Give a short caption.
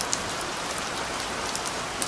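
Steady rain, an even hiss with scattered sharp drop ticks.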